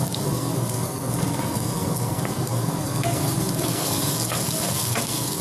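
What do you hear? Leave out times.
Sliced onions sizzling in hot oil in a frying pan, stirred with a spatula, with a light click of the utensil against the pan now and then.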